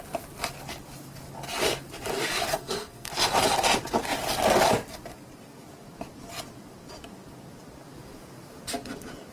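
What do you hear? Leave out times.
Packing materials being handled as a lamp is unboxed: plastic wrapping rustling and crinkling, with scattered sharp knocks and clicks as pieces are lifted out of a foam-lined cardboard box. The handling comes in irregular bursts with quieter pauses between them.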